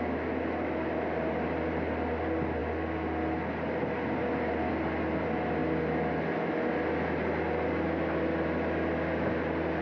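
Skid-steer loader's diesel engine running steadily while the machine pushes muck along the shed floor with its bucket.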